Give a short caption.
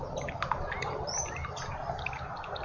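Small garden birds chirping: many short high chirps.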